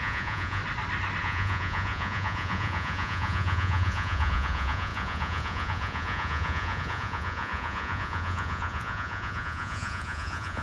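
N scale model freight train rolling along the layout's track: a steady whirring hiss of many small wheels on rail, with a low rumble underneath.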